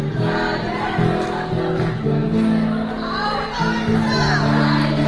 Zhengxing, Jinfeng Township 金峰鄉 - In tribal streets
In tribal streets, Paiwan people
Taitung County, Jinfeng Township